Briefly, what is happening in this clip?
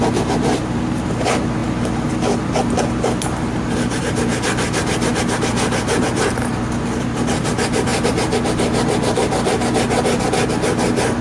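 Small square of sandpaper rubbed in quick, short strokes over a suede sneaker upper and its rubber sole edge: a faint, rapid scratching that comes in runs with brief pauses.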